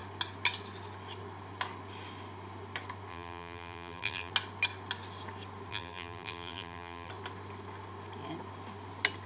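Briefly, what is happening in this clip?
A spoon clinks and taps against a stainless-steel pan while tomato paste is scooped into it.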